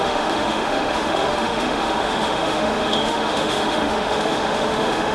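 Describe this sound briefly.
Chinon Sound 8500 Super 8 projector running steadily: the even mechanical whir of its motor and film-transport mechanism.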